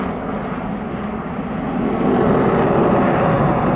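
Jet roar of a two-seat Sukhoi Su-27 fighter's twin AL-31F turbofan engines during its display. The roar dips slightly about a second in and swells again about two seconds in.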